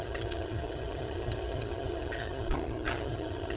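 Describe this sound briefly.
Pulsed jewelry laser welder firing single shots: about a dozen sharp clicks at irregular intervals as the pulses fuse a repair in a hollow gold earring. A steady machine hum runs underneath.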